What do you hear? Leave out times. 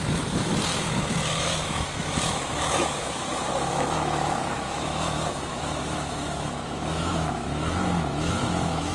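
ATV (four-wheeler) engine running, its pitch rising and falling as the throttle is worked.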